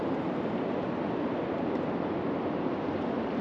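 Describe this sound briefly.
Steady rushing of river water below a lock and dam, an even wash without pitch or breaks.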